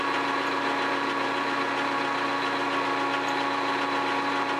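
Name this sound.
lathe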